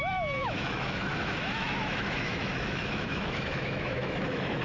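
Wooden roller coaster train running fast over its track: a loud, steady rumble with wind on the microphone. A short cry that rises, holds and falls comes from a rider just after the start.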